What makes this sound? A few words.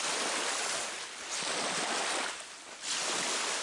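waves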